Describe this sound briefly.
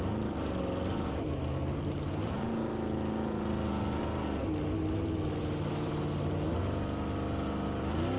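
Small-block Chevy V8 of a flat-bottom cracker box race boat running hard at race speed, heard from on board with a constant rush of spray.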